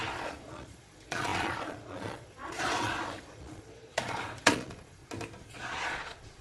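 Metal spoon stirring and scraping thick, wet mashed purple yam around a metal pan, in repeated swishing strokes about a second and a half apart. There is one sharp clink of the spoon against the pan a little past halfway.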